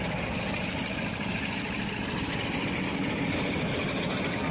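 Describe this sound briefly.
Two Class 47 diesel locomotives, each with a Sulzer 12-cylinder twin-bank engine, working under power as they haul a train out along the platform. The sound grows steadily louder as the locomotives approach and pass close by.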